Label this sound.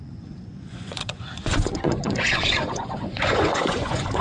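fish splashing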